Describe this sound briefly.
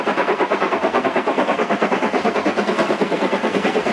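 BR Standard Class 2MT 2-6-0 steam locomotive.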